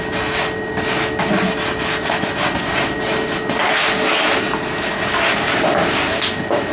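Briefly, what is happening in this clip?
Bristle paintbrush rubbing paint onto canvas: a faint, continuous scratchy brushing made of many quick strokes.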